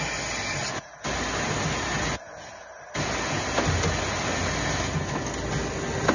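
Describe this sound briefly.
Automatic cartoning and collating packaging machine running.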